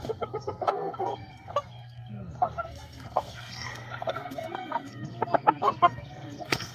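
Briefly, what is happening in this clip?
Chickens clucking close by, over the sloshing and splashing of water in a washbasin as clothes are hand-washed and water is poured in with a dipper. There are many short knocks and splashes.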